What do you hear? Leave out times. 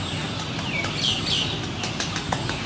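Birds calling over a steady background hiss: clucking fowl and a few short chirps.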